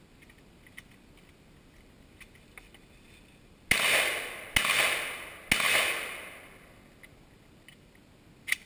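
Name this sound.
gunshot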